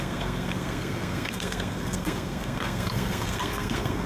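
A person chewing food, faint scattered mouth clicks with one sharper click near the end.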